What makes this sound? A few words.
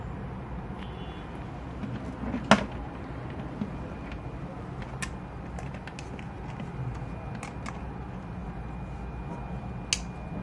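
power plug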